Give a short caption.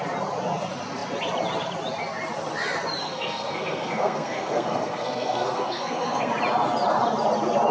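Outdoor birdsong: many small birds chirping.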